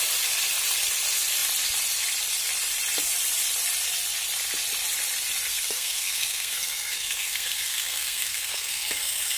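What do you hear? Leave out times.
Pangas fish pieces sizzling steadily in hot oil in an iron kadai, with a metal spatula now and then scraping and tapping the pan.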